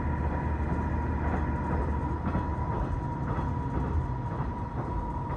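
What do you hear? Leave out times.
Running noise heard from inside a diesel railcar travelling at speed: a steady rumble with a constant whine and wheels clicking over rail joints.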